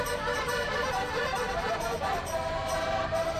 Peso da Régua, Portugal - Estacao ferroviaria de Peso da Regua
Estacao da Regua, Portugal. Mapa Sonoro do rio Douro. Peso da Reguas railway station. Douro River Sound Map
10 July 2010